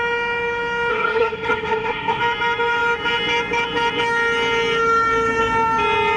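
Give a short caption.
Many car horns from a wedding convoy honking together as the cars pass.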